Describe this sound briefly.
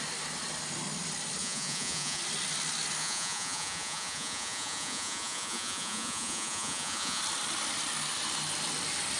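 Battery-powered toy train running steadily on plastic track: a continuous high whirring from its motor and wheels, growing louder and softer by turns.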